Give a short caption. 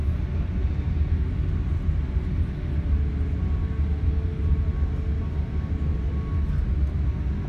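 Steady low rumble in the cabin of a Boeing 787-8 as it rolls and taxis after landing, its Rolls-Royce Trent 1000 engines at low power, with a few faint steady tones over the rumble.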